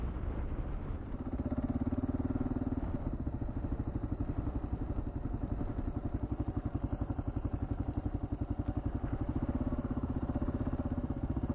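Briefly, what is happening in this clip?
Motorcycle engine running under way, heard from on the bike with wind noise.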